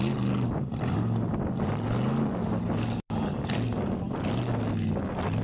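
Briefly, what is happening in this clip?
Formula offroad race buggy's engine revving up and down again and again as it spins through mud.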